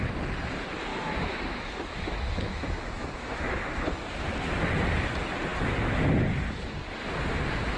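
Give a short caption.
Rushing water and breaking whitewater from a small wave being ridden on a longboard, with wind buffeting the microphone.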